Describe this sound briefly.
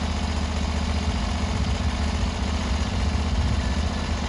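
Norwood LumberMax HD38 band sawmill's engine running steadily under load as its band blade cuts along a maple log.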